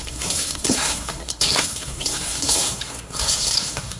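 Hands rubbing oil and dry seasoning into raw chicken pieces: wet, sticky handling sounds with a few short soft slaps and clicks.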